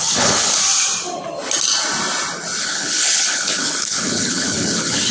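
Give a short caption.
Rubbing and rustling of hands handling the scooter's plastic deck parts and cables, over a hiss.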